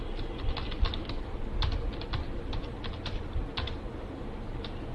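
Typing on a computer keyboard: irregular, scattered keystrokes.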